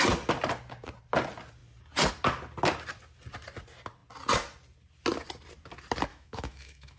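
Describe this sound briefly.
Workpro utility knife blade slicing through material in quick, repeated strokes, with a scraping, tearing sound to each cut.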